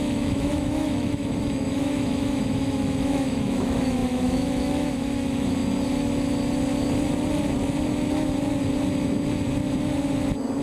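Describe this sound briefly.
Brushless motors and propellers of a scratch-built F330 quadcopter whining steadily in fast flight, heard from a camera mounted on the frame, the pitch wavering slightly with throttle changes.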